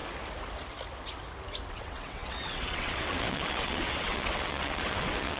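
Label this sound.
water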